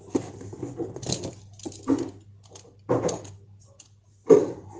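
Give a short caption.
Cardboard product box being handled and cut open with a utility knife: irregular scraping, tapping and rustling of cardboard.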